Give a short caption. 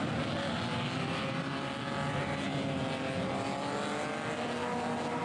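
Several banger-racing cars' engines revving and running together on the oval track, their pitches rising and falling as they accelerate and ease off.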